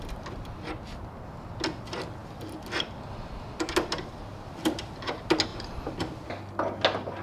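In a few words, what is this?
hand tools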